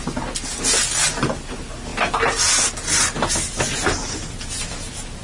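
Handling noise as a shop vac's plastic hose and wand are picked up and moved: scattered rubbing and rustling with a few light plastic clicks. The vacuum motor is not running.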